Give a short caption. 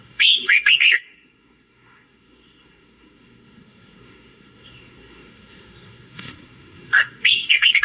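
Red-whiskered bulbul singing.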